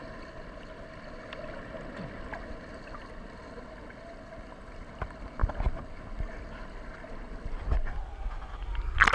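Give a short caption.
Pool water as heard by a submerged camera.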